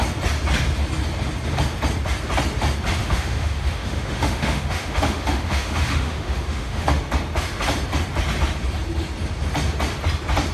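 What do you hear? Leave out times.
Container wagons of a freight train rolling past, their wheels clacking over the rail joints again and again above a steady low rumble.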